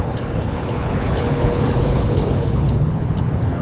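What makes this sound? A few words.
siren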